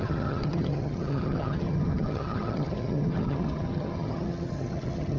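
A small boat's motor hums steadily and low. A few soft knocks and rustles come as a redfish is handled and laid on the deck.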